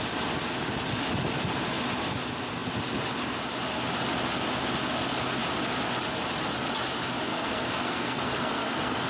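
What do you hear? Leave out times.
Geeta groundnut thresher running at working speed as vines are fed in, together with the Mahindra 415 DI tractor's diesel engine that drives it: a loud, steady mechanical din.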